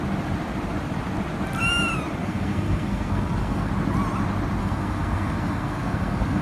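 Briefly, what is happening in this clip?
Very young kitten mewing over and over.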